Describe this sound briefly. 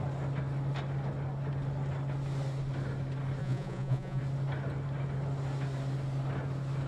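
Marshall threshing machine, belt-driven by a 1928 Marshall steam engine, running at speed while sheaves are fed in: a steady low hum with a busy rattling clatter and scattered light knocks over it.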